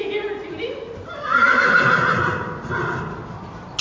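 A horse whinnying: one long call starting about one and a half seconds in and lasting nearly two seconds, the loudest sound here. Underneath it are the soft hoofbeats of a horse trotting on arena sand.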